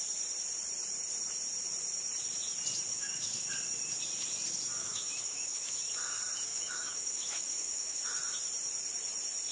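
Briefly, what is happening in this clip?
Steady, high-pitched drone of an insect chorus, with a few short faint chirps now and then.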